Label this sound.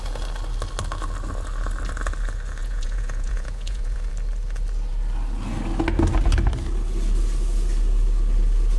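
pouring water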